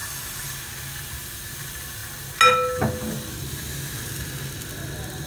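Crepe batter sizzling faintly in a hot non-stick pan. About two and a half seconds in, a metal kitchen utensil strikes with a sharp clank that rings briefly, followed by a lighter knock.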